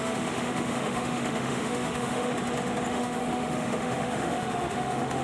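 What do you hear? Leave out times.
Homemade Vietnamese rice combine harvester running steadily while it cuts rice: a constant engine and machinery hum holding several fixed tones, with no change in pace.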